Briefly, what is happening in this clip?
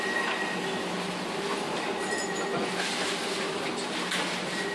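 Docklands Light Railway train running on electric traction, its motors giving a steady whine.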